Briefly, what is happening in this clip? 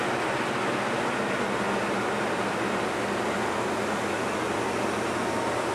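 Vietnam Railways D19E diesel-electric locomotive running at idle, a loud steady engine and cooling-fan noise that grows slowly fainter.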